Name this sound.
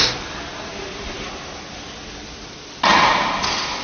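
tennis racket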